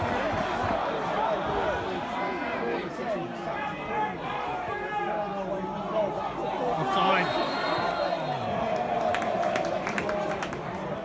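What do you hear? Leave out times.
Many spectators talking among themselves around the microphone: a steady hubbub of overlapping voices.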